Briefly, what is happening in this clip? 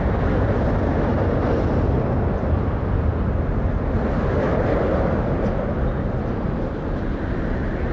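City street ambience: steady road traffic going by.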